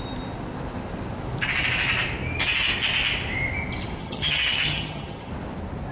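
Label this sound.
magpie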